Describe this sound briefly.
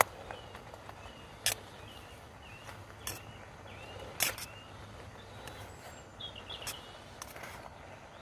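Spoon stirring rice, chicken and prawns in a small camping pot on a gas stove, with irregular sharp clicks and knocks as the spoon strikes the pot.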